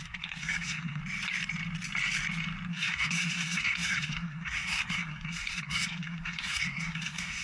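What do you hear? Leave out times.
Specialized single-speed bicycle's tyres rolling over a trail surface with steady scraping and crackling and a rattle from the frame, picked up by a camera mounted on the top tube.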